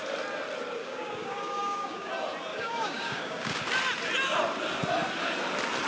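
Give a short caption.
Football stadium ambience: scattered shouts from players and spectators over a steady crowd background, with a few sharp thuds of the ball being kicked late on.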